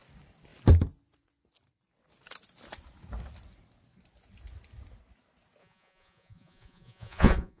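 Two dull thumps about six and a half seconds apart as the plastic lid of a chest freezer is handled and shut, with light rustling between them.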